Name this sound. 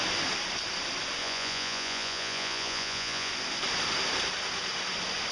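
stream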